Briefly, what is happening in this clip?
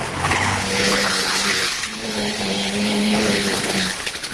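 Suzuki JR50 mini dirt bike's small two-stroke engine running.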